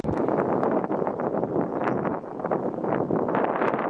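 Outdoor wind buffeting the microphone in irregular gusts, with rustling, and a momentary break just after the start.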